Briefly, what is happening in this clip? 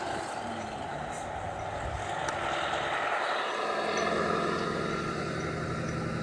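A classic diesel cabover truck pulling a trailer drives past on the racetrack. Its engine is loudest as it passes close, and the pitch drops as it goes by. Further off, the engine note rises and falls a few times as it pulls away and fades.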